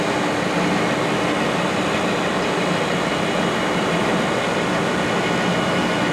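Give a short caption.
Stepper motor of an automated bottle-gauging machine's lift stage raising the turntable that carries the bottle: a steady whine of several thin high tones over a low machine hum, cutting off abruptly as the stage stops.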